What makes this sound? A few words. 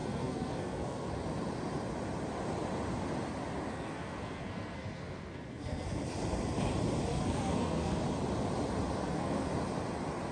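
ocean waves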